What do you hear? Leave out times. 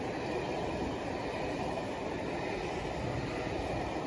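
Passenger coaches of a loco-hauled train passing at speed.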